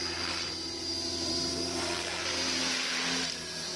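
Align T-Rex 600E electric RC helicopter in flight: a steady high whine from the electric motor and gears over the rotor blades. It grows louder through the middle and drops off sharply about three and a half seconds in.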